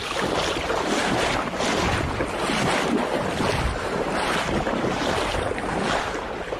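Shallow lake water sloshing and splashing in repeated surges about once a second, as a person wades through it, with wind on the microphone.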